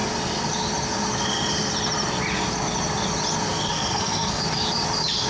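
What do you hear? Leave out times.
Insects trilling in a chorus.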